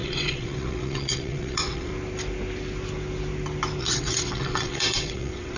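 A cake server cutting into a glazed cake: faint scattered clicks and taps as the blade meets the plate, the sharpest a pair about four and a half seconds in. A low steady hum runs underneath.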